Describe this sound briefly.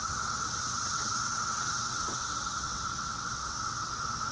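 A dense chorus of male 17-year periodical cicadas calling: a steady, unbroken high-pitched squeal made of two constant pitches, one mid and one higher, their mating call.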